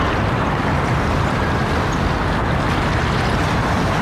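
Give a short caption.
Steady harbour ambience: a continuous rushing noise of water and wind with a low rumble underneath, unchanging in level.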